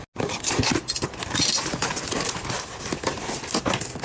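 Paper and packaging crinkling and rustling as items are handled and packed into a cardboard box. The sound drops out briefly near the start, and there is one louder crinkle about one and a half seconds in.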